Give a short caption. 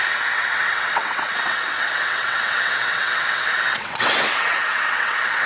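Handheld heat gun running, its fan blowing with a steady whine, heating black vinyl chrome-delete film so it molds onto the grille trim.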